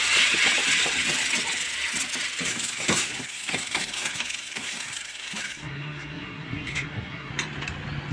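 Rice frying in a wok on a gas stove: a steady hissing sizzle with the clink and scrape of a spatula against the pan. About five and a half seconds in, this gives way to a steady low hum with a few clinks of a spoon on a steel plate.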